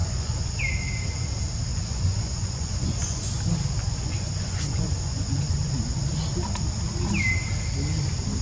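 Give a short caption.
Steady high-pitched insect drone, like cicadas or crickets.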